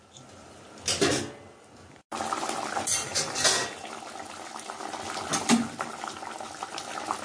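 A pot of vegetable sauce boiling hard: a steady bubbling with many small pops, starting abruptly about one and a half seconds in after a quieter stretch with one short sound.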